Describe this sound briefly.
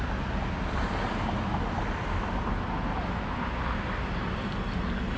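Outdoor town ambience: steady road traffic with car engines running, and people talking in the background.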